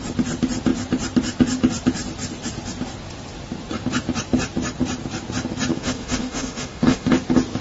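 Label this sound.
coloured pencil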